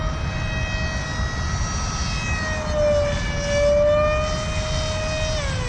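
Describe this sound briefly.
Radio-controlled model Alpha Jet's motor whining steadily as it flies overhead.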